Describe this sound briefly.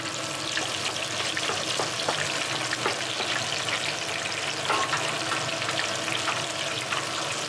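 Vegetable and shrimp kakiage batter deep-frying in a pan of hot oil, with steady, dense sizzling and bubbling.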